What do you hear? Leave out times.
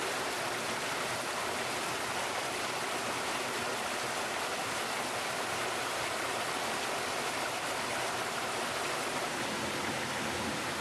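Stream water rushing in a steady, loud flow.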